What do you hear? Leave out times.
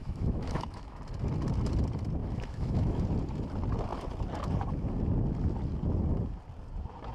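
Mountain bike riding fast down a rough dirt trail: tyres rumbling over the ground and the bike rattling and knocking over bumps, with wind buffeting the microphone.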